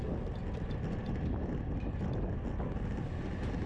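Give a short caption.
Wind buffeting the microphone of a handlebar-mounted camera on a moving road bicycle: a steady, low rushing noise.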